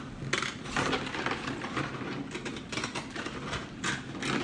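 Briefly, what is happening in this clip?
Scissors cutting a circle out of soda-box paperboard: a run of irregular snips and crunches as the blades bite through the board and it is turned in the hands.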